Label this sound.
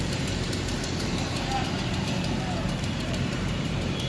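fire engine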